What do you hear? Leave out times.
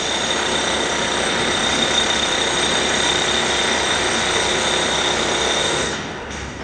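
Construction machinery running: a steady, high-pitched mechanical whine over a rushing hiss.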